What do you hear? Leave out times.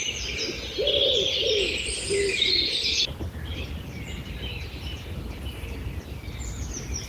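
Dawn chorus in woodland: many songbirds singing at once in overlapping high chirps and trills.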